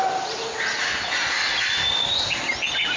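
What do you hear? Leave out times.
Red-whiskered bulbuls calling and singing in short whistled phrases that rise and fall, one after another.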